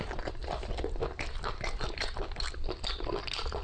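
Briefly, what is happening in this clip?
A woman biting and chewing mouthfuls of braised pork belly close to a clip-on microphone: a steady run of small crunching clicks.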